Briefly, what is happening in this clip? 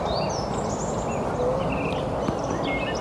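Small birds singing outdoors: runs of quick, repeated high chirps that come and go in clusters, over a steady background rush.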